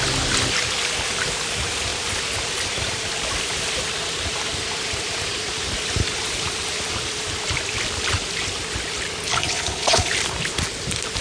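Small creek water running steadily, a soft even rush, with a few sharp clicks, the loudest about nine and a half seconds in.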